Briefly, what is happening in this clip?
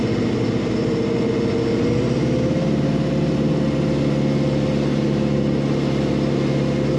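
A motor boat's engine running under way at a steady level.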